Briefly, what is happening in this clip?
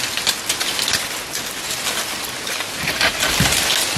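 Dry leaves and twigs crackling and rustling underfoot and against branches as a person climbs through forest undergrowth.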